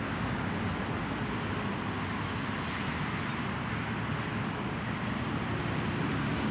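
Road traffic passing on the road, a steady rush of vehicles that swells near the end as a large truck goes by.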